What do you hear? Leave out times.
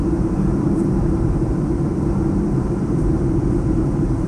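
Steady cabin drone of a Boeing 737-800 in flight, heard from a window seat: engine and airflow noise with a strong low hum.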